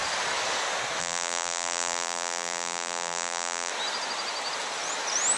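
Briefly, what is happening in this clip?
Blue finch (campainha-azul) singing.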